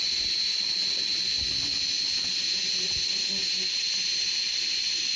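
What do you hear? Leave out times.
Steady high-pitched insect drone, an even buzzing hiss that holds one pitch without a break.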